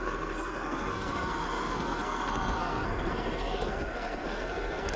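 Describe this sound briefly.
Sound module of a 1:10 Reely FreeMen RC crawler playing a simulated engine sound as the crawler drives.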